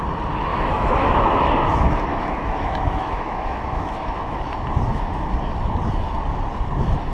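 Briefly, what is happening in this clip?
Steady wind rush on a bicycle-mounted action-camera microphone, with rolling road rumble as the bike rides along a paved street.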